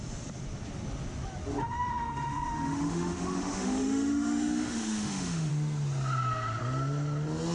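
A car being driven hard around a cone slalom course. Its engine revs up and down, the pitch dropping to a low point about six and a half seconds in and then climbing again, with short tyre squeals through the turns.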